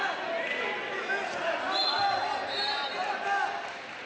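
Crowd chatter in a gymnasium: many overlapping voices of spectators and wrestlers, with a brief high-pitched squeak-like tone about halfway through.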